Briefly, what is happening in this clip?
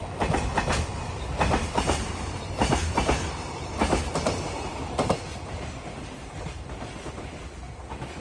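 EF64 electric locomotive hauling a container freight train past.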